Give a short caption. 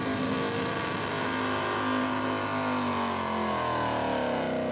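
Hot rod V8 pulling tractor on a Case chassis running at full throttle under load as it drags the sled.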